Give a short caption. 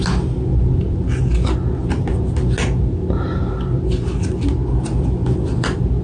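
Tarot cards being slid off the deck one at a time and laid on a pile.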